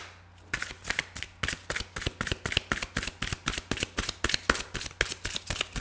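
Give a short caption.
A deck of large reading cards being shuffled by hand.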